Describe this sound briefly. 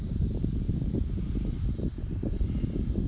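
A steady, loud, low rumbling noise with no speech.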